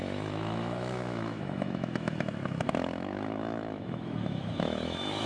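Formula SAE race car's turbocharged KTM engine revving up and down as it drives through the cones, its pitch rising and falling several times, with a run of sharp cracks about one and a half to two and a half seconds in. Near the end the sound changes to a steadier engine note with a high steady whine over it.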